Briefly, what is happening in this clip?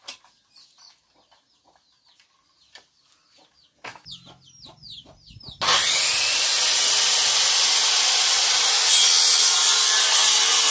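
Maktec hand-held circular saw ripping a long wooden board lengthwise.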